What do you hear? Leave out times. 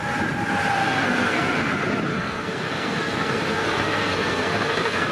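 Train passing on the rails, a steady, loud rush of wheel and running noise.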